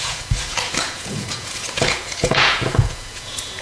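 Tarot cards slid across a cloth-covered table and gathered up, then a series of sharp taps and clicks as the cards are squared and handled, the loudest a little before two and a half seconds in.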